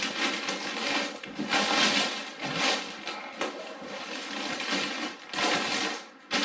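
Clear plastic bag crinkling and rustling as gloved hands grip and pull at it around a heavy amplifier, in uneven surges.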